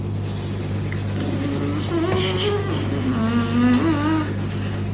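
Coloured pencil scratching on paper as a colouring-book picture is shaded in, over a steady low hum. A faint wavering voice is heard in the middle.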